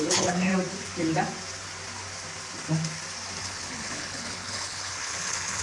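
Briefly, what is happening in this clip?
Spaghetti sizzling in a hot wok of spicy sauce as it is stirred with a spatula: a steady frying hiss.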